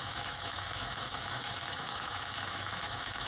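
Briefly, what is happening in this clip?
A pan of rice in tomato and stock bubbling at a simmer.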